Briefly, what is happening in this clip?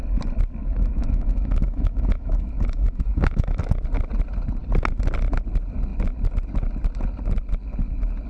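Mountain bike ridden fast over rough ground, heard through a bike-mounted action camera: a constant low wind rumble on the microphone with frequent rattling clicks and knocks from the bike.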